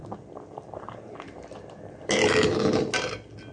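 A metal ladle stirring thick, simmering mixed-bean dal in a pan: soft wet clicks and bubbling, with one louder noisy burst lasting about a second around halfway through.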